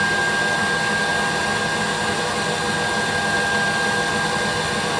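Electric mixer running steadily, beating eggs, vanilla and sugar for custard, with an even motor whine.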